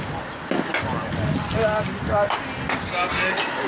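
A pitched baseball smacking into the catcher's mitt: one sharp, loud pop a little under a second in, then a lighter knock just after. Two more sharp knocks come later, amid scattered voices.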